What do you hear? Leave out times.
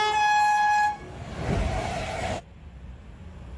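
Horns of trains passing through a station, sounding again and again across several short spliced clips: some long blasts, some short toots. Between them comes the heavy rumble of trains passing at speed, and each clip cuts off abruptly.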